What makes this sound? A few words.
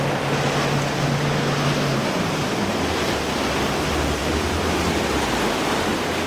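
outboard motor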